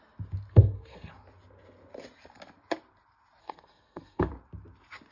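Handling noise on a desk: a few sharp knocks and light rustling as the boxed label printer and a card are picked up and moved, the loudest knocks about a second in and again past the four-second mark.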